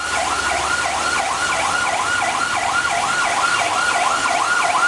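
A siren in fast yelp mode, its pitch sweeping up and down about four times a second without a break.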